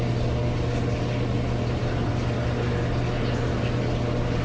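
A steady low hum, with a few faint light taps of a metal spoon against a glass bowl as soft baked potato is scooped out.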